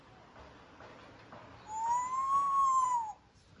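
African grey parrot giving one long whistle about two seconds in, its pitch rising and then falling back.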